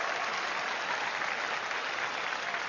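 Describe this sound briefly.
Large audience applauding, a dense steady clapping with a few cheering voices over it.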